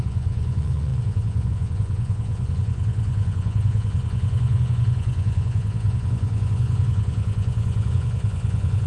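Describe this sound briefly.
Moto Guzzi V9 Bobber's air-cooled transverse V-twin idling steadily.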